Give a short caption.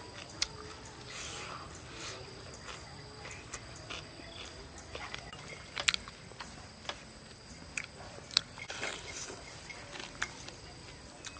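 Crispy roast chicken leg being pulled apart by hand and chewed.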